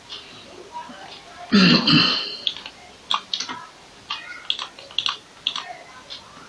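Computer mouse buttons clicking, a few scattered single clicks. About two seconds in there is one louder, short noise.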